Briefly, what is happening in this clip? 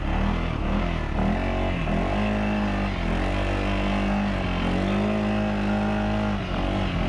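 Off-road vehicle's engine revving up and easing off again and again, each rise holding briefly before the pitch drops, as the throttle is worked over rough ground.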